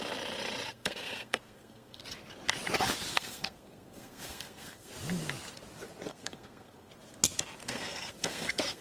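Irregular clicks, knocks and rustling of close handling noise, as a camera or recording device is handled and set up, with a brief low tone that rises and falls about five and a half seconds in.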